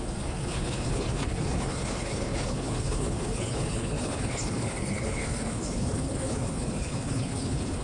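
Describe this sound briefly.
Outdoor garden ambience: a steady high-pitched insect drone under a faint low hum, with occasional short bird chirps.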